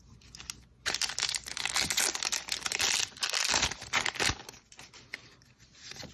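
Shiny foil Magic: The Gathering booster pack wrapper being torn open by hand: a short tap at the start, then a dense crinkling, tearing crackle lasting about three and a half seconds, which fades to light rustling.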